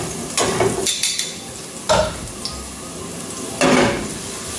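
Sliced garlic sizzling in olive oil in a stainless steel sauté pan, with a utensil stirring and scraping against the pan. Louder scrapes and knocks come in bursts, the loudest near the end as the pan is moved on the burner grate.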